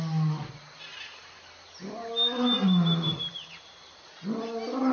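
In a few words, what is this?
lion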